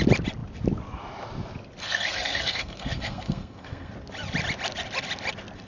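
Fishing reel working under load as a hooked bass is fought: two spells of reel whirring, about two seconds in and again near the end, over light handling knocks.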